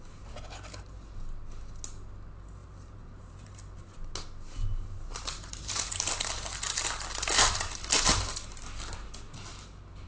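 Clear plastic crinkling and rustling as a trading card in its plastic is handled, starting faintly and turning to a loud run of crackling from about five seconds in that fades out near the end.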